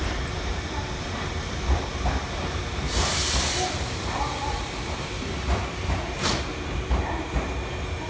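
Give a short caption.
Nankai Railway commuter train pulling into the platform and slowing to a stop, its wheels rumbling and clacking over the track.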